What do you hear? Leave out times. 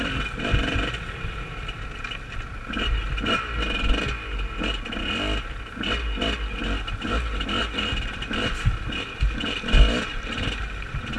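Enduro dirt bike's engine running under load, its revs rising and falling several times as the throttle is worked, with rattles and knocks from the bike over rough, rocky ground.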